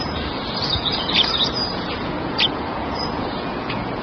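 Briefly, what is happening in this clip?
Small songbirds chirping, with scattered short high calls over a steady background noise.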